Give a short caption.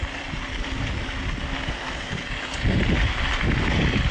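Wind rumbling on the microphone of a handlebar-mounted camera as a bicycle rolls along, with the hiss of tyres on a gravel trail.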